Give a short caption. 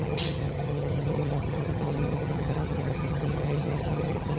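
Wind rumbling against the microphone, with a steady hum underneath and a few faint ticks.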